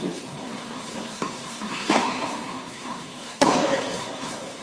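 Tennis balls hit with rackets in an indoor tennis hall: about three sharp pops, the last and loudest near the end, each echoing around the hall.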